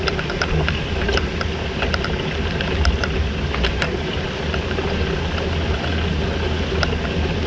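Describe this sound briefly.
Bicycle riding down a dirt trail: wind buffets the microphone with a steady low rumble over a haze of tyre noise, broken by frequent small clicks and knocks.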